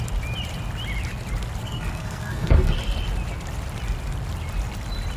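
Car door being opened, its latch giving one sharp click a little under three seconds in, over a low steady outdoor rumble with faint bird chirps.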